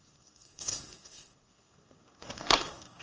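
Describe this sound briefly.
Plastic shrink wrap crinkling and tearing as a sealed trading-card blaster box is cut open and its foil packs handled.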